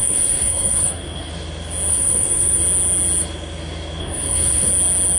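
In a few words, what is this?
insect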